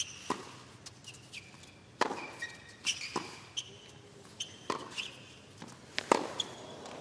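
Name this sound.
tennis rally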